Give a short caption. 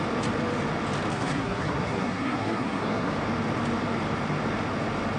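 Steady background noise in a hall: an even hiss over a low electrical hum, like a fan or sound-system noise, with a few faint clicks.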